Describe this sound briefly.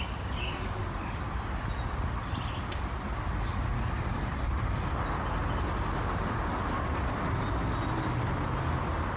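Outdoor ambience: a steady low rumble with birds chirping.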